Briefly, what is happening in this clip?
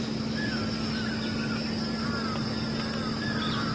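Ambience of a steady high insect drone with birds chirping in short repeated phrases, over a steady low hum.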